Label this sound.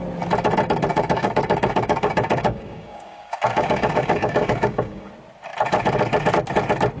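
impact driver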